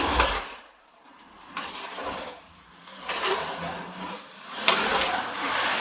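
A metal spatula stirring soup in a large aluminium wok: scraping and sloshing in strokes with short pauses, and a few sharp clicks of metal against the pan.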